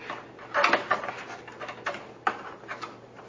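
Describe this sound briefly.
Hands working on the wiring and plastic parts inside an opened electric cooktop.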